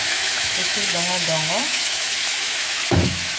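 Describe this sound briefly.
Okra, onion and green pepper sizzling in hot oil in a frying pan, stirred with a metal spatula. A few sharp knocks of the spatula against the pan stand out over the steady sizzle.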